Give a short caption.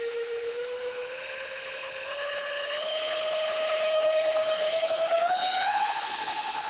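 Twin electric ducted fans of a Freewing Su-35S model jet whining as the throttle is opened in steps for the takeoff roll.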